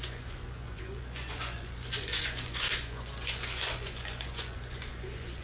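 Plastic wrapper of a Topps Chrome baseball card pack being torn open and crinkled by hand, in several short rustling bursts. A steady low hum runs underneath.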